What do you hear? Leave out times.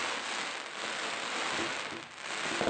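Black Cat Afterparty 60-shot firework barrage cake firing.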